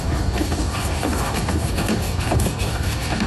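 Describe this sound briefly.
A few faint, scattered clicks as a T20 Torx screwdriver slowly turns out a screw holding a mass air flow sensor in a BMW M6 engine's intake.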